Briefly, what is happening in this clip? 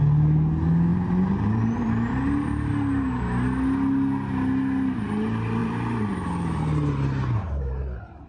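Chevrolet Silverado pickup doing a burnout: the engine is held at high revs, its pitch climbing and dipping several times, over the steady noise of rear tyres spinning on pavement.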